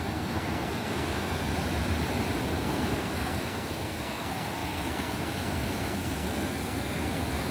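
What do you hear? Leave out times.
Ocean surf breaking and washing up onto a sandy beach: a steady rushing noise.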